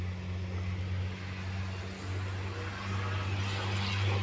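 Diesel engine of a Scania 124G 360 truck idling steadily, a low even drone heard inside the cab. A hiss rises over it near the end.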